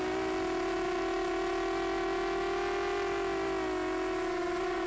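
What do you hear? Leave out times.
Walkera Runner 250 quadcopter's four brushless motors and propellers whining in flight, heard close from the onboard camera.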